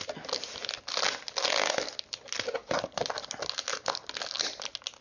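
Shiny trading card pack wrappers crinkling and crackling in a hand as the packs are pulled free of the cardboard box they are stuck to, a rapid run of small crackles with no steady rhythm.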